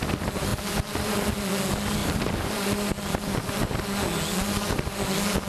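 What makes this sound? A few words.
motor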